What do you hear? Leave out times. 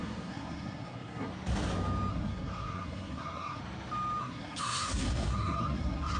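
New Way Mammoth front-loader garbage truck running and working its hydraulics as it services a dumpster.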